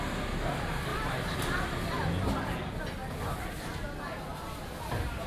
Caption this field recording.
Walking in the traditional market